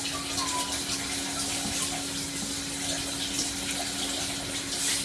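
Steady background hiss with a constant low hum, and a few faint light ticks and scrapes as a metal bracket is handled against the intercooler.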